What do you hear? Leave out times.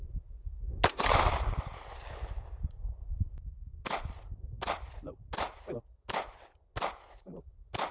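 Sig Sauer P226 Legion SAO 9mm pistol fired in slow, steady single shots.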